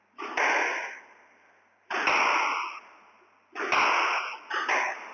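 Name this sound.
squash ball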